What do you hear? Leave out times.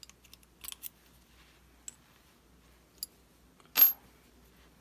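Small metal parts of a PCP air rifle's valve assembly clinking and clicking as they are worked apart by hand and with a small wrench.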